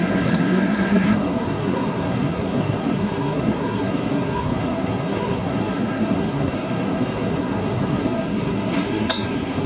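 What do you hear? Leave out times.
Steady roar of forge-shop machinery with a constant hum under it, and a few isolated sharp knocks.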